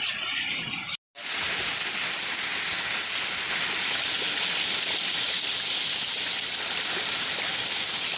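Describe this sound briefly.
Heavy rain falling steadily on flooded fields: a dense, even hiss.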